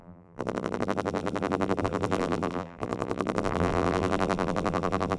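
Automatic machine-gun fire in two long, rapid, evenly spaced bursts, with a short break about two and a half seconds in.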